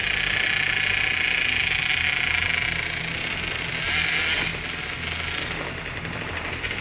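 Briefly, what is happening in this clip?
Trail motorcycle engine running under way on a dirt trail, heard from the riding machine itself, its note swelling and easing several times with the throttle.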